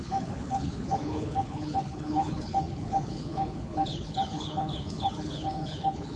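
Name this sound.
bird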